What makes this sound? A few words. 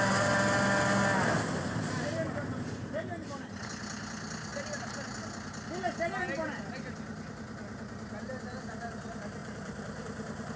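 truck engine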